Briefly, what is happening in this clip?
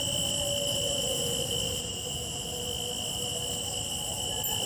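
Crickets trilling steadily in a continuous, high-pitched chorus.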